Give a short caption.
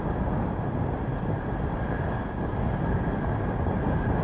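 Mitsubishi F-2 fighter's turbofan jet engine running on the ground, a steady high whine.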